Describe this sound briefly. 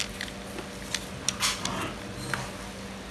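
Scattered light clicks and taps of plastic and metal as used spinning fishing reels are handled and turned over, at irregular spacing, over a faint steady hum.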